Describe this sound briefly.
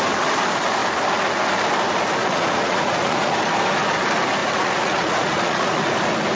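Helicopter engine and rotor noise heard from inside the cabin during a winch rescue, loud and steady throughout.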